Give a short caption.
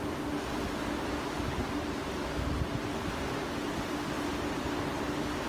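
Steady machinery hum with one constant low drone, over a rush of wind and churning water from the wake of a catamaran pilot boat running alongside a moving cargo ship.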